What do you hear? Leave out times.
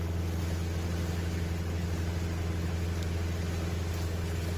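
A river boat's engine running at a steady low hum while under way, over an even hiss of water moving along the hull.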